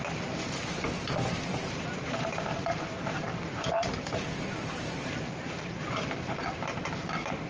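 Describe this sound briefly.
Garlic fried rice with green onion being stirred in a frying pan: the utensil scrapes and knocks against the pan at irregular moments over a light sizzle, the pan just taken off the heat.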